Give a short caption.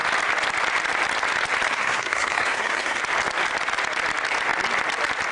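Crowd applauding.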